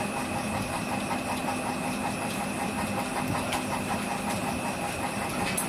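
Two Spitz dogs growling as they wrestle, a low steady rumble with a couple of sharp clicks.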